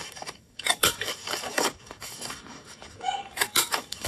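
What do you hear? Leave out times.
Handheld corner-rounder punch snapping through the corners of a sheet of patterned cardstock: several sharp clicks.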